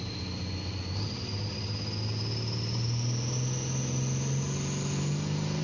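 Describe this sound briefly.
Diesel engine of a pulling tractor running at the sled.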